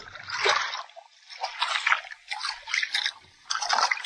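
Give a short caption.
Footsteps wading through shallow seawater.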